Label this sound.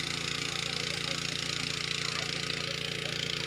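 engine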